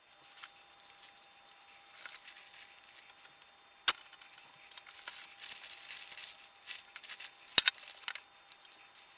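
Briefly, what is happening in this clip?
Cardboard boxes and plastic bags handled in gloved hands.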